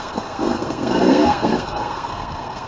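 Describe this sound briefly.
Enduro dirt bike engine revving in short throttle bursts.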